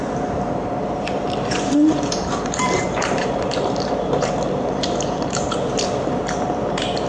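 Close-up chewing and biting of fried puri bread with kimchi and ketchup: many small, crisp clicks of the bite being chewed, with a short low hum about two seconds in.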